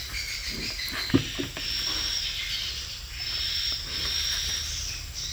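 Insects, crickets or cicadas, chirping in a steady high-pitched chorus, with a few short soft knocks, the sharpest about a second in.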